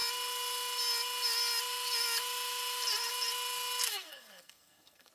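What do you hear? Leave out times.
Bench grinder running while a rusty steel hatchet head is worked against its wheel, a steady whine with scratchy grinding.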